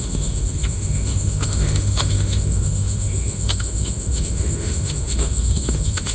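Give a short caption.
Steady, high-pitched chorus of summer insects, a fast pulsing buzz. Scattered small clicks and crunches come from a white-tailed deer chewing grapes held out by hand.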